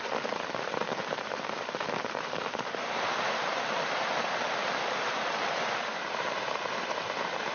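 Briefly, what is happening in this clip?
Heavy rain pattering on tent fabric, a dense crackle of drops.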